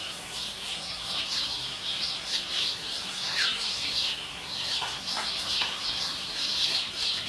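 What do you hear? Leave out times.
A dense chorus of small birds chirping continuously.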